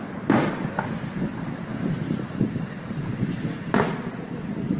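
Aerial firework shells bursting: a sharp bang about half a second in, a faint pop about a second in, and another sharp bang near four seconds, each followed by a short echoing tail.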